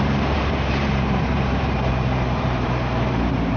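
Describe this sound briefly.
Triumph Rocket 3 motorcycle's big three-cylinder engine running on the move.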